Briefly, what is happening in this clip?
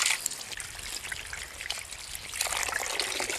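Tap water trickling into an enamel basin while hands rub and rinse raw pork in it, with many small clicks and splashes.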